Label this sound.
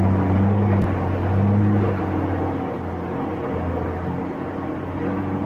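engine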